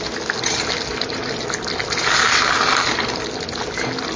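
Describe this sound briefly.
Thick gravy bubbling in a steel pan on a gas stove over a steady rushing hiss, stirred with a metal ladle.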